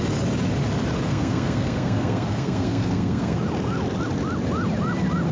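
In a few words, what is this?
motorcycle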